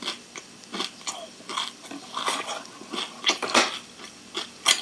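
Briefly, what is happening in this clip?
A person chewing and crunching sweets close to the microphone: many small, irregular crunches.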